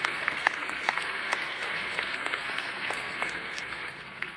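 A large audience applauding, the clapping gradually fading and dying away near the end.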